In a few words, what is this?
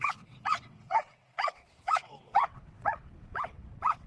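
dog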